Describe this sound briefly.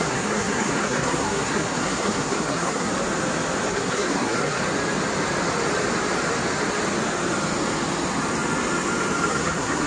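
Water rushing over a dam weir: a steady, even roar of falling water.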